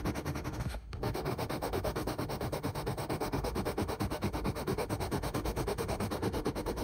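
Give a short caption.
Pencil scratching on paper in rapid back-and-forth shading strokes.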